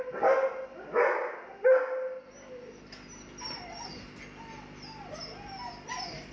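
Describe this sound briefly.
A litter of White Swiss Shepherd puppies yelping and whining.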